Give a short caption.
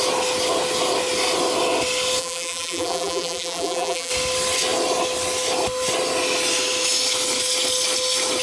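Gaocheng vacuum cleaner running with a steady motor whine and rushing air, its crevice nozzle drawn over car floor carpet to suck up loose dust and grit. The airflow noise swells and dips as the nozzle moves, with scattered clicks of grit being pulled up.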